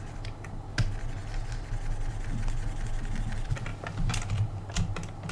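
Light, scattered clicks and taps from working a computer's input devices while sculpting, over a low steady hum.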